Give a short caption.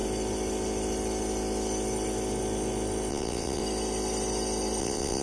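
Compressor nebulizer running with a steady mechanical hum.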